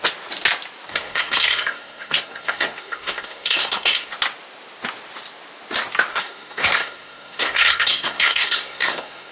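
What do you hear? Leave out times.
Irregular clicks, knocks and scrapes of a person crawling through a tight rock passage in a cave: boots, hands and gear against rock, coming in clusters with short pauses between.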